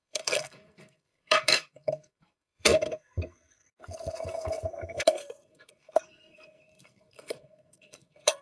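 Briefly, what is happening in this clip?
Kitchen clatter: scattered clinks and knocks of potato pieces and a steel potato masher against steel cookware.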